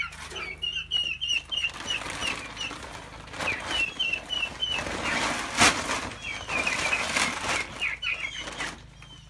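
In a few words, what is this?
chicken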